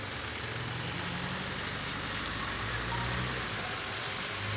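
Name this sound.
vehicle engine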